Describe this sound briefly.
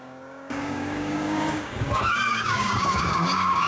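BMW E30 drifting through a corner: the engine is revving hard while the tyres squeal.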